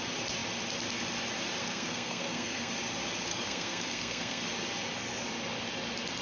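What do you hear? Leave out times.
Q-switched tattoo-removal laser firing.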